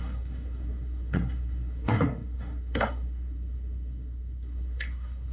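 Three knocks from things being handled at a kitchen counter, the middle one loudest, then a few faint small clicks near the end, over a low steady hum.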